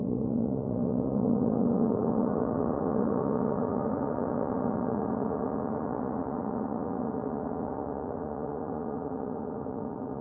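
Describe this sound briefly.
Large Paiste gongs played continuously with soft mallets.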